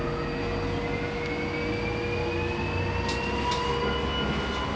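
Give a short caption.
Drilling rig machinery heard from inside the control cabin.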